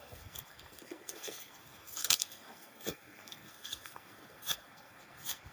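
Footsteps through dry brush and leaf litter, each step a short crackle of dry leaves and twigs, a little under one a second, the loudest about two seconds in.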